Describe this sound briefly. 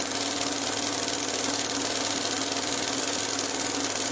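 Industrial embroidery sewing machine running steadily at speed, stitching gold cord embroidery into fabric guided by hand, with a constant motor hum under the stitching clatter.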